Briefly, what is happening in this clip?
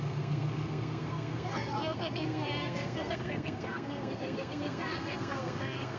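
Auto-rickshaw engine running steadily in heavy traffic.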